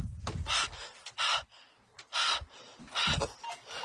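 A person breathing hard close to the microphone: several short, sharp breaths about a second apart. A low rumble of handling noise comes in the first half second.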